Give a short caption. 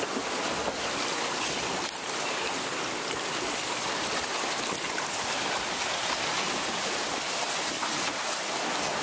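Water rushing along a log flume trough as a ride log floats through it: a steady rushing noise.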